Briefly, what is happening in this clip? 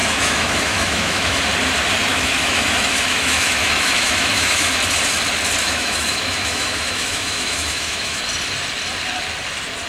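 Wheels of a long freight train of open-top wagons rolling over the rails, a steady running noise that fades gradually as the last wagons draw away.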